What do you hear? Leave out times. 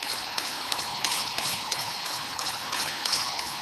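Jump rope slapping a hardwood floor on each turn, a fast, even rhythm of taps that keeps going steadily.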